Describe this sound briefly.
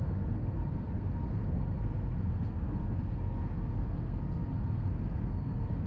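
Steady roar of a jet airliner's cabin on approach with flaps extended: engine and airflow noise heard at a window seat over the wing.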